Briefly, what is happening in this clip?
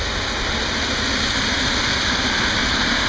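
NS Plan V electric multiple unit passing at speed.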